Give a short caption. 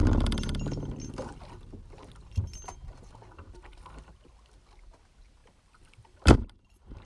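Scattered knocks and bumps on a small wooden outrigger boat as a fisherman handles his catch and hand line, over water lapping against the hull and wind.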